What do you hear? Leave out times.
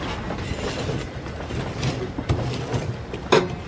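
Small steel tent wood stove being tended: irregular metallic clinks, clanks and scrapes as the glowing coals are raked to the front of the firebox.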